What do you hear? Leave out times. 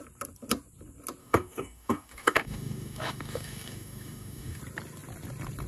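Keys clicking and rattling as a motorcycle's locking fuel cap is unlocked and flipped open.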